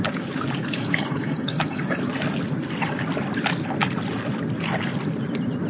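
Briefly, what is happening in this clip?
Paddle strokes dipping into calm river water, with splashes and drips over a steady low water noise.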